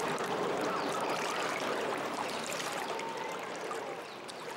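River water lapping and trickling against a pebble shore, with small clicks and splashes, slowly fading out.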